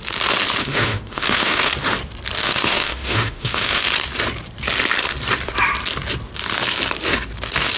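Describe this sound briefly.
Foam-bead slime (floam) being kneaded and squeezed by hand.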